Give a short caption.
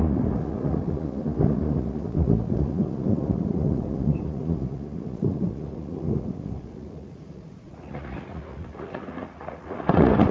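Thunder over steady rain.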